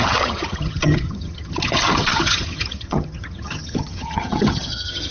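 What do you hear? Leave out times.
A hooked peacock bass thrashing and splashing at the water's surface beside the boat in several short bursts, with a few sharp knocks in between.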